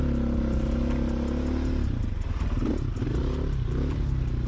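Enduro motorcycle engine running under load off-road, its pitch rising and falling several times with the throttle, most of all in the second half.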